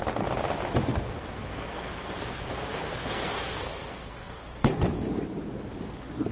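Aerial firework shells bursting: crackling at first, then a hiss that swells and fades, one sharp bang about four and a half seconds in and a quick run of bangs near the end.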